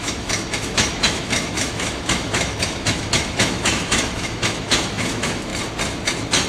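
A hand sand rammer's pointed end pounding molding sand packed in a casting flask, about three strokes a second, compacting a layer of sand around the pattern. A steady low hum runs behind the strokes.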